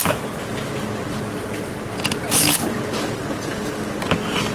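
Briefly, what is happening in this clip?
Plastic body of a handheld stick vacuum being handled and shifted on a tabletop.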